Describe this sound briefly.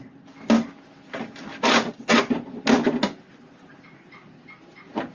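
Machined steel parts of a buggy chain-drive spool (brake disc, carrier plate, bearing housing) knocking and clinking as they are handled and set down on a metal workbench: irregular sharp knocks.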